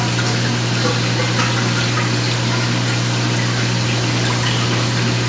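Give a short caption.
Saltwater aquarium equipment running: a steady low hum with the trickle and drip of circulating water, dotted with faint small ticks.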